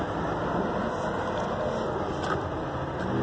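Steady rushing outdoor background noise, with a low hum coming in near the end.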